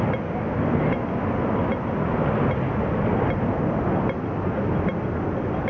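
Audible pedestrian crossing signal ticking at a slow, even rate of a little more than one tick a second, over the louder rumble of passing traffic. The slow ticking is the "wait" signal while vehicles have the green.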